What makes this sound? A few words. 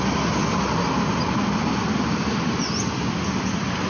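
traffic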